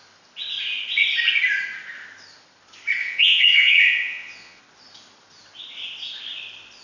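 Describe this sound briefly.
Red-whiskered bulbul singing.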